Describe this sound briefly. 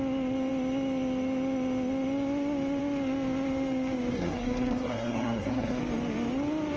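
FPV quadcopter's electric motors and propellers whining steadily in flight, heard from the onboard camera. The pitch dips and climbs with throttle changes.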